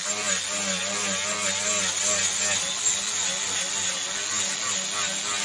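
Handheld power grinder grinding thick body putty off a steel door panel: a harsh, steady grinding hiss over the motor's whine, its pitch dipping and recovering again and again as the disc is pressed into the panel.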